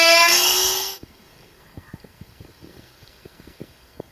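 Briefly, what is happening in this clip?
Handheld rotary tool with a carving bit cutting into a wooden walking stick.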